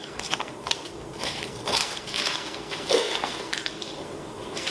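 Kitchen handling noises: a metal tablespoon scraping and clinking in a small measuring cup of ice water as spoonfuls are tipped into a food processor bowl, heard as scattered short clicks and crunches.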